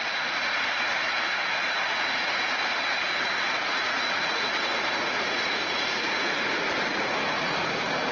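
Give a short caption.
Jet engines of a Boeing 767-300ER running steadily on the runway: a loud, even jet roar with a thin, steady high whine over it.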